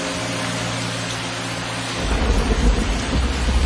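Steady rain hiss, joined about two seconds in by a low rumble of thunder that swells toward the end.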